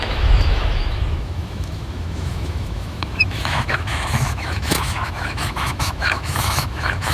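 Ferrocerium rod scraped slowly in short, uneven strokes, a few a second, shaving filings onto tinder and pine resin before striking a fire. Before the strokes begin there is a soft steady outdoor hiss.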